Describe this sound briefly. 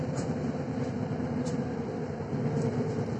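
Cabin sound of a Mercedes-Benz Citaro city bus under way: the engine and drivetrain running steadily with road noise.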